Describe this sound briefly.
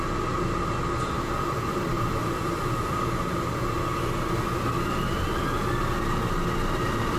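Kobe Port Liner automated train standing at the platform, its onboard equipment giving a steady hum.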